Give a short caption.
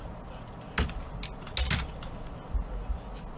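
A few sharp, scattered clicks.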